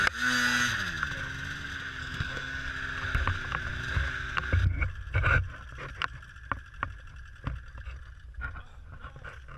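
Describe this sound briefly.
Ski-Doo snowmobile engine revving up and down as it is worked out of deep slushy snow.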